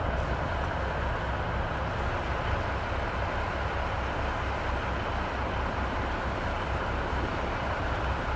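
GE diesel switcher locomotive's engine idling: a steady low rumble with an even beat.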